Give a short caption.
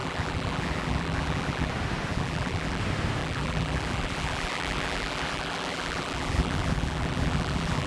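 Ocean surf washing on a sandy beach, with wind buffeting the microphone: a steady, loud rushing noise with a rumbling low end.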